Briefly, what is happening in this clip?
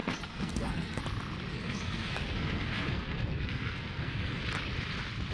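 Mountain bike riding down a singletrack trail: tyres rolling and crunching over dry leaf litter, the bike rattling, with wind rumbling on the microphone.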